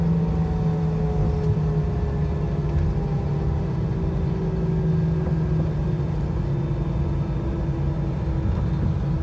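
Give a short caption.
Airbus A320 engines running at taxi, heard inside the passenger cabin.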